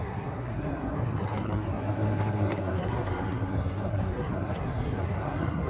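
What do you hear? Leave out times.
A steady low rumble like a running motor.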